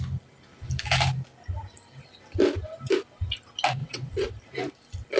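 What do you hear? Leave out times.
Close-miked chewing of crispy deep-fried pork knuckle (crispy pata).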